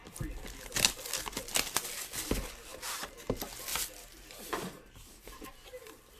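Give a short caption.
Plastic shrink-wrap being torn and crinkled off a sealed trading-card box, with sharp rustles and clicks of plastic and cardboard being handled.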